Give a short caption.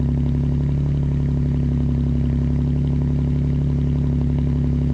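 2014 Toyota Sienna's 3.5-litre V6, straight-piped with no catalytic converters and breathing through the stock air box with a K&N filter, cold-started.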